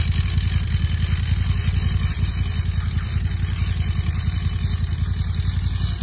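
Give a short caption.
CFMoto ZForce side-by-side UTV engine running steadily at idle with an even low pulse.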